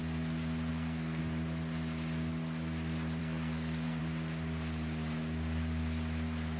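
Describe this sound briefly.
Small river boat's motor running at a steady speed, a constant drone, with water and wind rushing past as the boat moves along.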